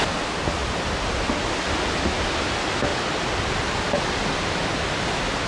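Steady rush of falling water from the gorge's waterfall and stream, with a few faint light ticks about once a second.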